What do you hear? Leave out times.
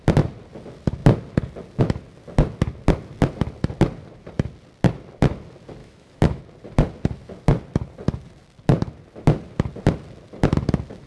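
Stienen 'The Secret Wizard' firework cake firing a long, rapid volley.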